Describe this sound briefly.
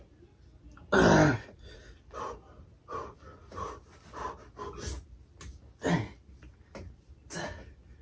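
A man breathing hard in short, repeated exhalations from the strain of one-arm dumbbell rows, with three louder grunts that fall in pitch.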